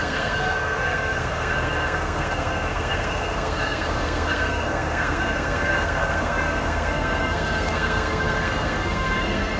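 Schnabel car and its train rolling slowly past, steel wheels rumbling on the rails. A steady high-pitched ringing tone runs over the rumble.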